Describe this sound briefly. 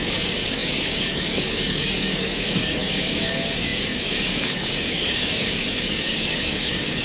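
Steady chorus of forest insects.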